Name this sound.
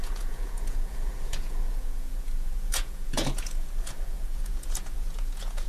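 foil wrapper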